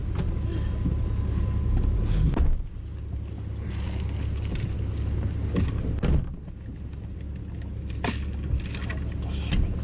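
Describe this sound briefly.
Car doors opening and shutting as people climb into a parked car, with four loud thuds and several lighter clicks over a low steady rumble.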